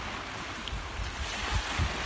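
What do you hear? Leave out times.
Small sea waves washing in over a rocky reef shelf and shallows.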